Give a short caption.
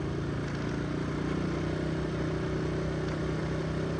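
A motor vehicle's engine drones steadily over road noise while driving.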